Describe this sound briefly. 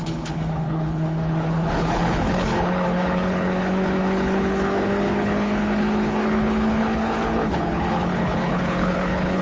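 A Golf MK7 GTI race car's turbocharged 2.0-litre four-cylinder engine, heard from inside the cabin at full throttle and shifting gears.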